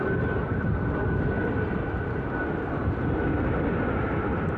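Antonov An-225 Mriya's six turbofan engines running during its touchdown and landing roll: a steady jet rumble with a high whine that slowly drops a little in pitch, fading slightly toward the end.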